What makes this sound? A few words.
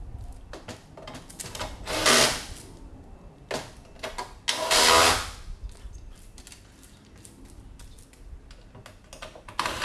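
hand tool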